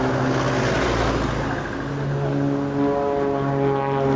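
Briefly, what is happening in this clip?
Single-engine propeller aerobatic plane's engine and propeller droning overhead during a smoke-trailing climb and dive.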